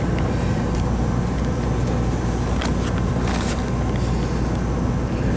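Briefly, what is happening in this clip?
Handling noise from a camera being picked up and carried: scattered scrapes and crackles as it rubs against clothing and a bag, over a steady background hiss and hum.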